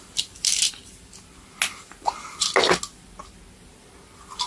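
Scattered small clicks and short rustles of objects being handled, with a louder double clack just before three seconds in.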